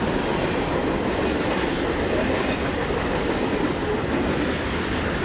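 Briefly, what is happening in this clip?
Freight train led by two EMD SD40-2 diesel locomotives with 16-cylinder two-stroke engines.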